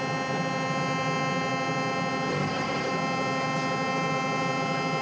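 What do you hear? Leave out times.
Cabin noise of a Hawker 400 business jet's twin rear-mounted turbofans at takeoff thrust: a steady, loud whine of many high tones over a roar.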